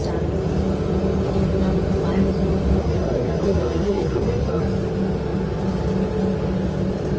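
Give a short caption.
Steady drone of a city transit bus heard from inside the cabin while it cruises: engine and road noise, with a few short sharp rattles from the bus body scattered through.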